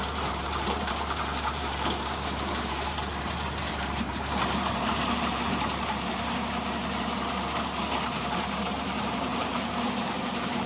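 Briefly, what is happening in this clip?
TVT 190 branch chipper running off a tractor's PTO, the tractor engine and spinning chipper steady and loud while branches are fed through it.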